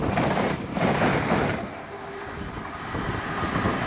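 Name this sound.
steam train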